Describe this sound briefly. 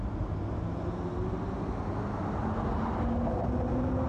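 Transperth electric suburban trains running past on the rails.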